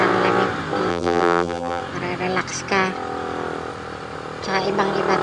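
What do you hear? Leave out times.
Sport motorcycle engine running at low speed while riding slowly.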